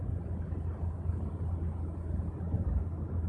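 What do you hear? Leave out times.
Steady low rumble of engine and tyre noise inside a moving road vehicle, heard through the cabin.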